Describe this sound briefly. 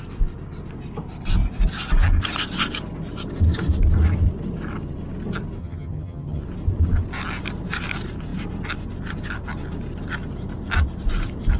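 Inside a car driving slowly on a rough dirt and gravel track.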